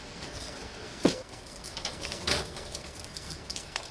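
Gusty wind rattling a polycarbonate greenhouse, with scattered light clicks and two sharp knocks a little over a second apart, the first the loudest, while a roof vent's cord is pulled tight.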